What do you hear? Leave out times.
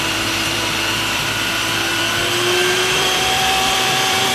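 Water-cannon tanker truck's engine and pump running steadily while its roof-mounted water cannon shoots a jet of water: a loud, even drone with a hiss.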